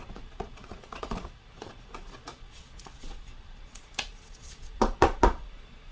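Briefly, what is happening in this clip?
Light clicks and taps of hands handling a trading card and a hard plastic card holder.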